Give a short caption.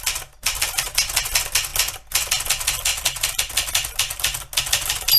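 Manual typewriter typing in fast runs of sharp key strikes with short pauses between them.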